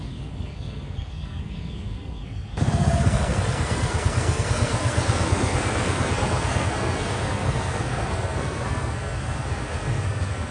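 A car driving through floodwater on a street, the water sloshing and splashing around its tyres over a low rumble. It starts abruptly about two and a half seconds in, after a quieter stretch with faint chirps.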